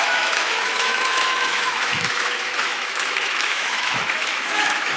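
Congregation applauding, a dense patter of many hands, with a few faint voices calling out in the mix.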